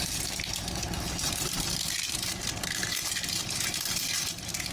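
Plastic wrapping crinkling and crackling as it is peeled by hand off a plastic capsule ball, in a busy run of small crackles, with a steady low hum underneath.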